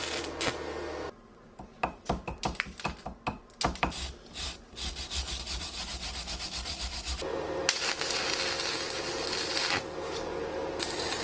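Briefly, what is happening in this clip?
Stick welding on a steel hammer head: the arc crackles and hisses, going out and restarting several times with a burst of short sputtering strikes.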